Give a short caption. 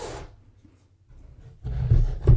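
Handling of a three-volume hardcover box set: a book sliding and rubbing out of its cardboard slipcase, with several soft bumps and knocks as the volumes are shifted in the hands.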